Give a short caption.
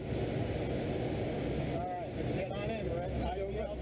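Loud, steady rush of air around a glider in flight, heard inside the cockpit, with indistinct wavering voice-like sounds under it.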